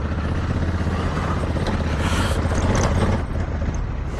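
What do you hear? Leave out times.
Honda Africa Twin's parallel-twin engine running steadily at a light, even throttle while the motorcycle rides a dirt track, with tyre and road noise and a few short knocks from the rough surface.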